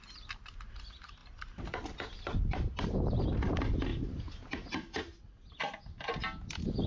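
Metal clicks and knocks of hand tools worked on a dismantled Reliant 750cc engine. A louder stretch of rustling, crunching noise starts about one and a half seconds in and returns near the end.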